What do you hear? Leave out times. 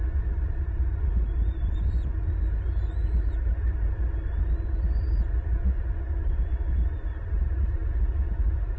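Wind buffeting the outdoor nest-cam microphone: a loud, fluctuating low rumble.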